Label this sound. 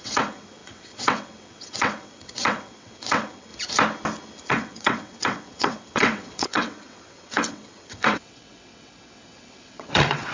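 knife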